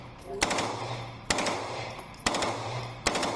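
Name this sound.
submachine gun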